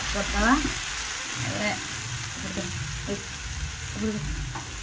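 Mushroom and ivy gourd curry sizzling in a hot non-stick frying pan, a steady frying hiss.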